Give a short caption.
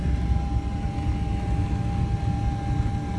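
Boeing 777-300ER's GE90-115B turbofan engines at takeoff thrust, heard from inside the passenger cabin: a loud, steady deep rumble with a steady high whine over it, through the takeoff roll and the climb after liftoff.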